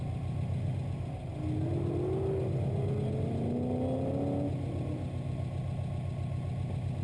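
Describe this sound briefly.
Car engines revving on an autocross course, heard from the sidelines over a steady low rumble: several rising revs.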